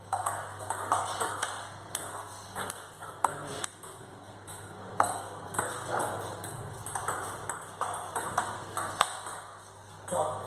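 Table tennis balls clicking off bats and bouncing on tables, several sharp, ringing clicks a second at an irregular pace, from rallies at two tables at once. A low steady hum runs beneath.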